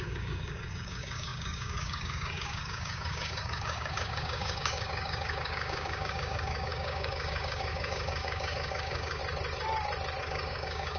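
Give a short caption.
A steady low hum like an engine running, with a thin steady high-pitched whine above it.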